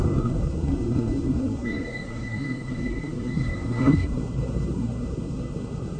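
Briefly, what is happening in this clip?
Parking-sensor warning held as a steady high beep over the idling van engine as the van noses up close to a wall.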